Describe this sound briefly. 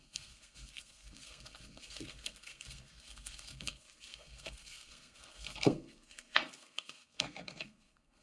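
Clicks and knocks of a hand tool and the plastic chainsaw body being handled while the front handle of a Husqvarna 350 chainsaw is being unbolted.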